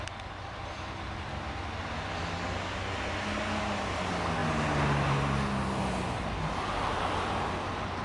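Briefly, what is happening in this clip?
Moka Railway diesel train arriving at the station over a steady low rumble.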